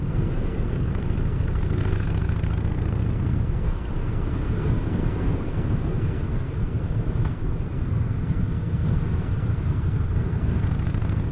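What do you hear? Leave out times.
Harley-Davidson Fat Boy's V-twin engine running as the bike is ridden along.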